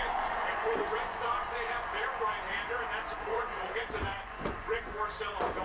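Sealed cardboard trading-card boxes being handled and set down: a knock at the start and a few more knocks after about four seconds, under faint, indistinct speech.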